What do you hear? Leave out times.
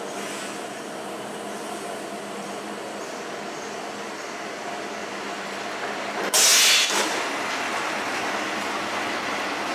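Rebar cutting machine running steadily as 22 mm steel bars are fed into it.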